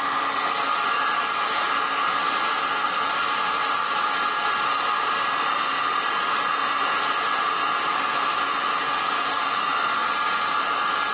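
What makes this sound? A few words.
heat gun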